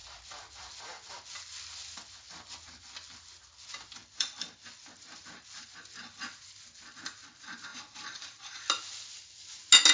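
Knife sawing through a toasted shawarma wrap on a plate: many short crackling, scraping strokes, with a few sharper clicks and one loud knock near the end.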